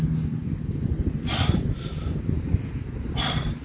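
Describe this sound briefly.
A man breathing hard, winded from a set of pull-ups.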